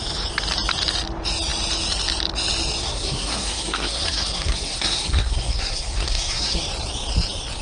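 Aerosol spray-paint can hissing in long sprays with brief breaks, the nozzle pressed and released, over wind rumbling on the microphone that gets louder about five and a half seconds in.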